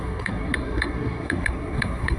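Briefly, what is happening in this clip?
Smartphone on-screen keyboard clicking with each key press as a search is typed: two single clicks.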